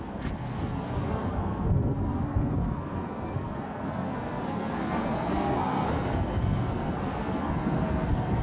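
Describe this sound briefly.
Road traffic: cars driving past.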